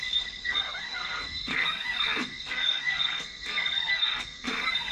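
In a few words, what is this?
stepper motor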